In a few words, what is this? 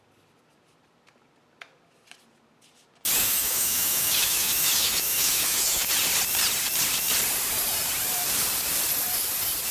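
angle grinder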